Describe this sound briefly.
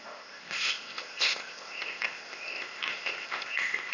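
A person chewing a soft fried malasada with closed mouth.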